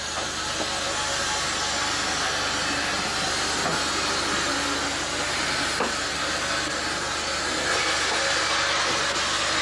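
Steam hissing steadily from the North British Railway 0-6-0 steam locomotive No. 673 "Maude" as it moves slowly along the track. Two sharp metallic clanks come through, the louder one about two-thirds of the way in.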